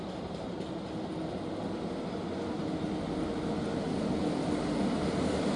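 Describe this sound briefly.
Railhead treatment train topped and tailed by Class 69 diesel locomotives running through the station.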